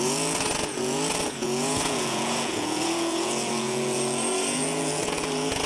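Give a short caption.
Twin-turbo, supercharged Audi engine held at high revs through a burnout, its pitch wavering up and down, with tyres squealing.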